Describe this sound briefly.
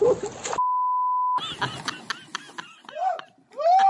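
A loud splash and rush of muddy water as a body lands in it, with voices crying out over it.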